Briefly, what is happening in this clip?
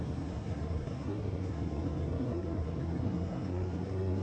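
Motorcycle engines running at highway speed under a steady wash of wind and road noise.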